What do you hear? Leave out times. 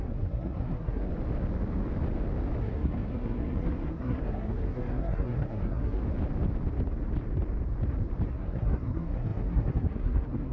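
Steady wind buffeting the microphone, a continuous low rumble, over the rush of open sea passing a moving cruise ship.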